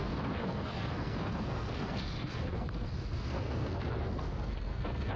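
Loud, steady wind buffeting the microphone, with the speed boat running at speed underneath.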